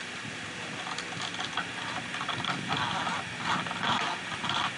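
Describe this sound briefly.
Vinyl gutter section creaking and clicking as it is pushed up into its hangers along the roof edge.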